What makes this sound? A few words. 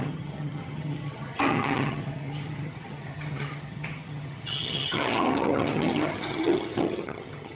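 pouring paint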